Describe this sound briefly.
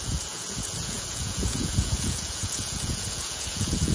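Beef burger patties sizzling in oil on a stainless steel flat-top barbecue plate, a steady hiss, with irregular low thumps underneath.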